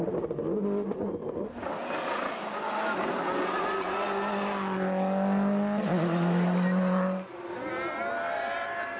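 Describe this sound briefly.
Subaru Impreza WRC rally cars' turbocharged flat-four engines at full throttle on tarmac, the pitch climbing and dropping with each gear change and lift. The sound jumps abruptly several times as one pass cuts to the next.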